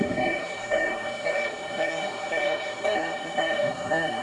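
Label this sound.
crossing bell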